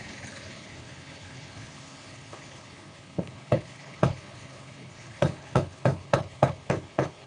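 A wooden block knocking against a marble cutter's motor housing to drive out the field coil. A few separate knocks come first, then a quick run of about eight, roughly three a second.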